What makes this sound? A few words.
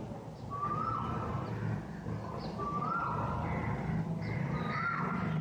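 bird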